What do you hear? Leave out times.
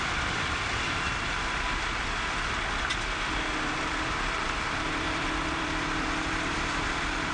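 Rally car at speed, heard from inside its caged cabin: the engine runs steadily over loud tyre and road noise.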